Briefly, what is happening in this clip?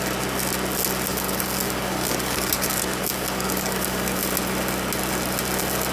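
Electric arc welding: a steady crackling hiss from the arc, with a low steady hum underneath.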